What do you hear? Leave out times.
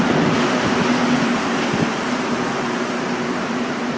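Montreal Metro MPM-10 Azur rubber-tyred train running past along the platform: a loud, steady rush of tyre and running-gear noise.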